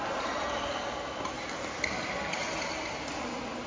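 Busy badminton hall: a steady hum of the hall and chatter from the courts, with a few sharp clicks of rackets hitting shuttlecocks and a short shoe squeak about two seconds in.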